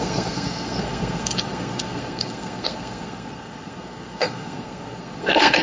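Small metal tool clicking and scraping against the spring clips on the brake-shoe posts of a Vespa PX rear brake as the clips are pressed down to be hooked off. A soft hiss fades away at the start, then come scattered light clicks and a quick cluster of louder clicks near the end.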